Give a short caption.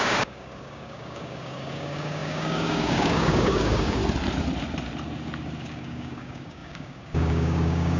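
Rover 3.9-litre V8 of an MGB running under way, heard from the open cockpit.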